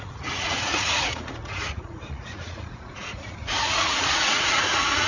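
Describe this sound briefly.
Radio-controlled scale crawler truck's electric motor and gears whirring in throttle bursts as it climbs a steep dirt obstacle, with spells of wheel spin grinding in the dirt.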